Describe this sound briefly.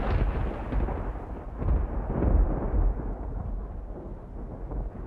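Thunder.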